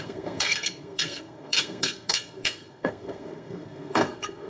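A run of sharp clinks and knocks from cutlery against a plate or dish: about six quick ones in the first three seconds, then two heavier knocks with a deeper thud near the end. This is the scraped-out artichoke choke being knocked off the utensils and dumped.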